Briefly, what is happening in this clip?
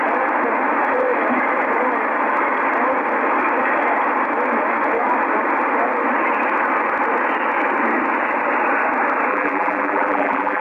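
Shortwave receiver hiss and static in upper-sideband mode, with no voice readable.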